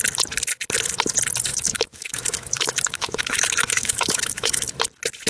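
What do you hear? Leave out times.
Sped-up eating sounds of juicy fruit, mango and watermelon being bitten, chewed and slurped, coming as a dense, rapid run of wet crackles and clicks.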